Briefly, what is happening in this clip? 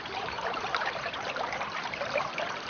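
Small stream trickling and babbling.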